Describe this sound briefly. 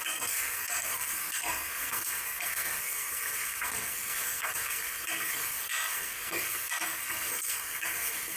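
A steel spoon stirring mushrooms and tomatoes frying in masala in a pressure cooker.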